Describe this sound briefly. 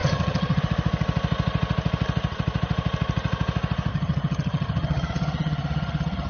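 Walk-behind cultivator with a plastic-mulch laying attachment, its small engine running steadily while it lays film over potato ridges. The loudness jumps up and down abruptly several times.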